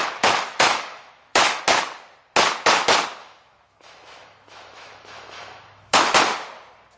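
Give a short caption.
Handgun shots fired during a timed practical-shooting stage.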